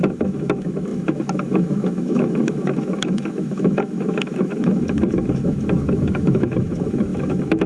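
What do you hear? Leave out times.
Heavy rain and hail pelting down as a dense, unbroken patter, with many sharp ticks of drops and stones striking close to the GoPro.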